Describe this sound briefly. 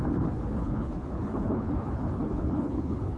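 Thunderstorm: thunder rumbling over rain.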